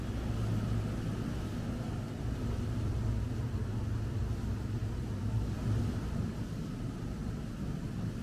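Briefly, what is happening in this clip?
A steady low rumble with a faint even hiss above it.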